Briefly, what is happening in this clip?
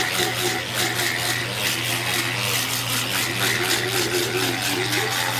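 Handheld fish scaler rasping and rattling as it strips the scales off a whole salmon, over a steady low hum.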